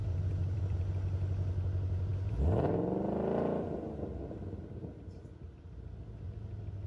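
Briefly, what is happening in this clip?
A 2020 Shelby GT500's supercharged 5.2-litre V8, breathing through a modified exhaust with an X-pipe, running with a steady low drone.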